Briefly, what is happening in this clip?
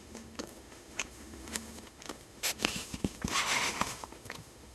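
Close-miked eating: chewing a mouthful of doner wrap with small wet mouth clicks.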